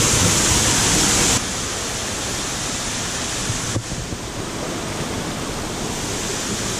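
Rushing white water of a waterfall pouring over rocks, a steady loud hiss. It drops abruptly in level about a second in.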